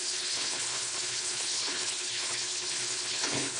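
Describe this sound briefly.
Shredded chicken and julienned carrots sizzling steadily in a wok as a wooden spatula stirs and turns them.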